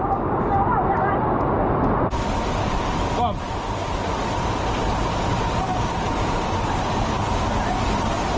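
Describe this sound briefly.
River water rushing down a small rock cascade as a steady noise.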